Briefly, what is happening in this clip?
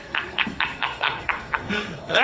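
A man's loud, hysterical laughter: a high cackle.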